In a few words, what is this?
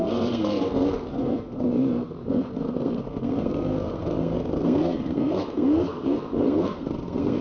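motorcycle engine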